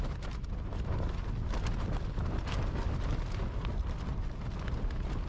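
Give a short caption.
Gale-force wind buffeting a Fjallraven Abisko Lite 2 tent.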